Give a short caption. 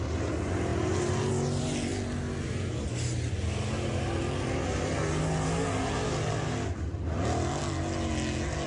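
Dirt late model race car V8 engines running hard.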